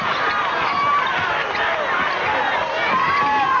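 Arena crowd noise at a basketball game, with many short, high squeaks of basketball shoes on the hardwood court as the players run.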